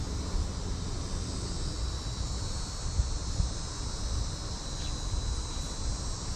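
Steady, high-pitched chorus of insects chirring outdoors, with a low rumble underneath.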